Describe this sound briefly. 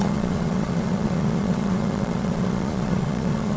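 A steady low hum with a few faint computer mouse clicks.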